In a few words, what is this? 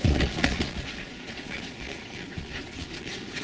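dog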